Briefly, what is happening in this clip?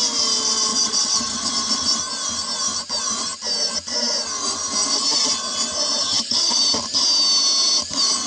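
Handheld angle grinder running under load, its abrasive disc cutting into a steel bar clamped in a vise. A steady motor whine whose pitch sags and recovers as the disc bites, with a few brief dips.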